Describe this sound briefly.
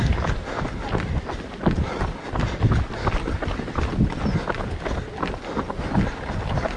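Footsteps of several runners on a paved path, at a steady running pace.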